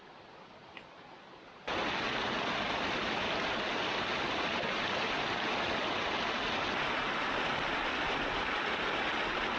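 A small mountain stream cascading over rocks, a steady rush of water that comes in suddenly about one and a half seconds in, after a near-quiet moment with a faint tick or two.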